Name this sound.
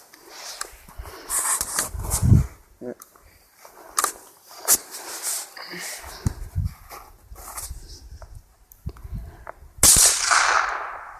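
rifle shot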